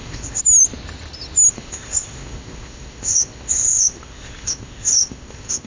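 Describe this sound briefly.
Squirrel distress call blown on a blade of grass held between the lips.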